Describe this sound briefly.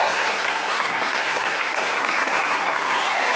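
Steady applause, with voices calling out over it.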